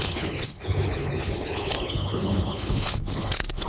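Body-worn camera scraping and rubbing against clothing and skin as an officer grips a person's arm to handcuff them. There is a sharp jolt a little over half a second in and a quick run of clicks near the end.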